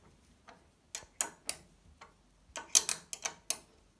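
Sharp metal clicks of a small spanner working the saddle clamp nuts of an exercise bike, in two short runs: a few clicks about a second in, and a longer run around three seconds in.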